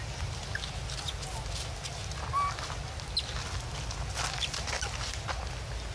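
Rustling and scattered clicks over a steady low rumble, with two brief high chirps from an animal near the middle.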